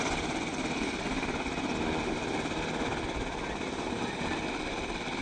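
Sikorsky UH-60 Black Hawk helicopter running on the ground with its rotors turning. Its rapid rotor-blade chop is loud and steady, with a steady high whine from its turboshaft engines over it.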